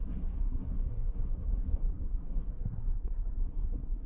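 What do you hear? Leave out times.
Steady low rumble of a car ferry's engines under way, heard from inside the ship, with a few faint taps.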